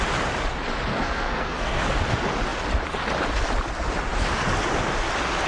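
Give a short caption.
Sea waves washing onto a beach in a steady rush, with wind buffeting the microphone in a continuous low rumble.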